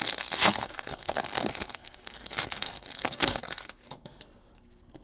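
Foil wrapper of a Panini Prizm baseball card pack crinkling and tearing as it is ripped open by hand. The crinkling stops about four seconds in.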